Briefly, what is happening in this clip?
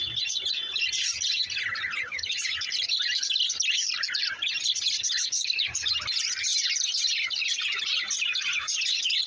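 A flock of budgerigars chattering and chirping all at once: a dense, high-pitched, unbroken warble with no pauses.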